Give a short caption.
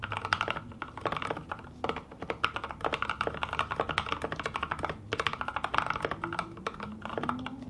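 Fast, continuous typing on a custom 60% mechanical keyboard with Novelkeys x Kailh Cream linear switches on an aluminium plate in a bamboo case: a dense stream of keystroke clacks with a few brief pauses. For most of it the keyboard sits on a cloth mat.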